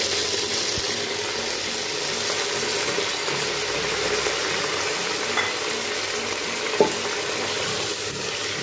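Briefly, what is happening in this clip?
Raw mutton frying in hot oil in a pot.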